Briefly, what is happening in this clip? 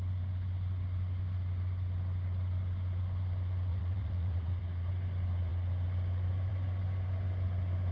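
A Steyr tractor, chipped to 180 hp, running under load as it drives a Vicon RV4216 round baler through its PTO shaft, with the baler's pickup and 14-knife cutting rotor feeding wheat straw. A steady low drone that grows louder as the rig draws near.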